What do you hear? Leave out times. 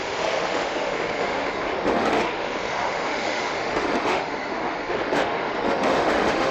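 Strong wind buffeting the phone's microphone over a rough, choppy sea: a loud, steady rush broken by a few short, louder gusts.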